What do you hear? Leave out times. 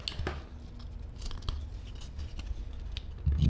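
Wood carving knife slicing into a block of ficus wood: a run of small, irregular cutting crackles and scrapes as the blade shaves the fibres.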